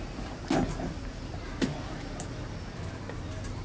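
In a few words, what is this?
grinding stone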